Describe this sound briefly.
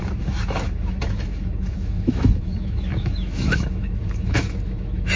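Steady low rumble of a car interior.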